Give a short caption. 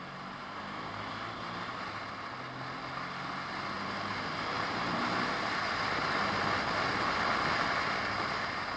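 Car engine and road noise heard from inside the car.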